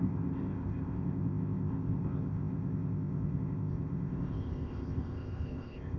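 Steady roar of a Boeing 737's jet engines and rushing air, heard inside the cabin at a window seat by the wing on approach. A faint, high-pitched wavering tone sounds for about a second and a half, about four and a half seconds in.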